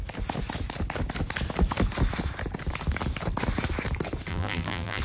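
A dog thrashing about on a couch right against the phone: a rapid, irregular run of thumps and rustling.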